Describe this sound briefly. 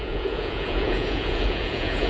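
Diesel locomotives running past on the track, heavy engine and wheel noise in three separate passes that cut in abruptly.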